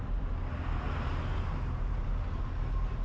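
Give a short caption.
Tata 1613 container truck's diesel engine running steadily as the truck drives along the highway, with road and traffic noise.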